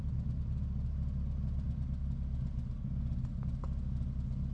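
Nissan 350Z's swapped VQ35HR V6 idling steadily through an exhaust with the muffler cut off, just after debris from a blown, clogged catalytic converter was cleared out of it. The owner says it doesn't seem to be running very well.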